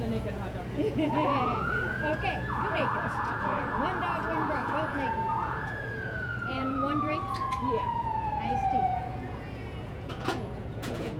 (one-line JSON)
{"title": "neoscenes: parade from hot dog stand", "latitude": "34.54", "longitude": "-112.47", "altitude": "1626", "timezone": "Europe/Berlin"}